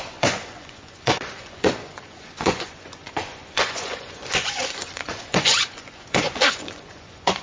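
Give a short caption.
Repeated chopping with a blade.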